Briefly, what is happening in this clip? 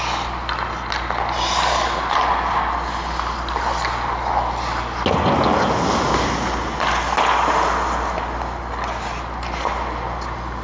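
Ice-hockey skates scraping and carving on rink ice, with sharp clacks of sticks and pucks, over a steady low hum.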